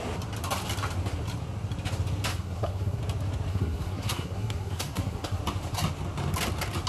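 Stacked melamine plates clattering as they are handled and set down: many sharp clacks, some in quick clusters, over a steady low rumble.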